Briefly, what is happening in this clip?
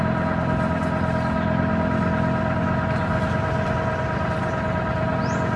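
A steady motor hum that holds several even tones without a break, fading slightly over time, with a few faint, short, high chirps above it.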